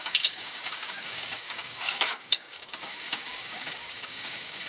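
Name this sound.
frying pan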